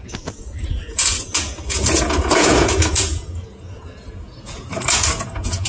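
Cat biting and chewing a whole fried fish. There are irregular bursts of crisp, rapid crunching clicks, loudest about two and a half seconds in, and another burst near the end.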